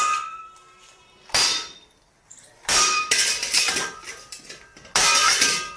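An axe hitting a 10-gauge 410 stainless steel helmet. About five blows come one and a half to two seconds apart, each a sharp metallic clang followed by the steel ringing and fading.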